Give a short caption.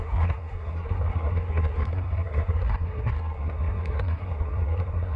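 Wind rumbling over the microphone of a camera on a road bike racing at about 22 to 29 mph, mixed with tyre and road noise and scattered small clicks and rattles from the bike.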